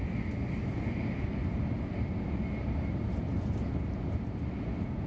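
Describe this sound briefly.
Cabin running noise of a Tokaido Shinkansen N700-series Nozomi train at speed: a loud, steady rumble of wheels and rushing air, with a faint high hum over it.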